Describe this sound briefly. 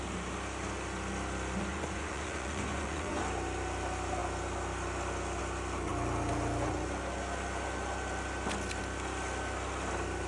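Small gas engine of a homemade hydraulic log splitter running steadily.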